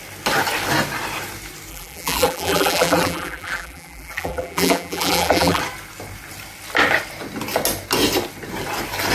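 Steel spoon stirring and scraping beef pieces through thick masala gravy in a black chatti cooking pot, in irregular strokes a second or two apart. The beef is being sautéed so its water cooks off and it binds with the masala.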